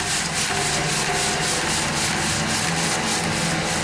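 Grand piano strings rubbed from inside the instrument: a faint, rhythmic scraping, about four strokes a second, with low sustained string tones ringing underneath.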